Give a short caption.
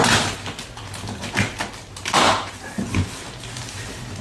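Large cardboard shipping box being cut open with a box cutter and its flaps pulled apart: scraping and tearing of cardboard and packing tape.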